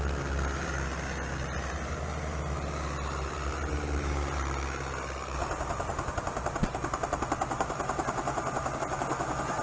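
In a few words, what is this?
aircraft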